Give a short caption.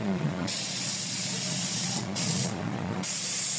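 Air-ride suspension of a customised Volkswagen Beetle venting air through its valves as the car lowers.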